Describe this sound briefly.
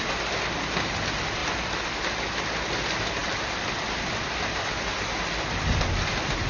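Steady rain with rolls of thunder.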